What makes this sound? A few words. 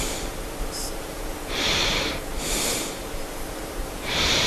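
breathing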